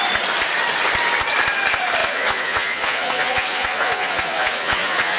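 Audience applauding: many hands clapping in a dense, steady patter, with a few voices calling out over it.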